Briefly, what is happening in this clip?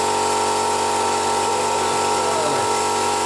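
A motor-driven machine running steadily: a constant whine with hiss, unchanging throughout.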